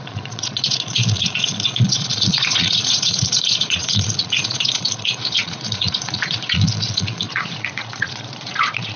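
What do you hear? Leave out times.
Spoonfuls of razor clam fritter batter deep-frying in a pot of hot oil.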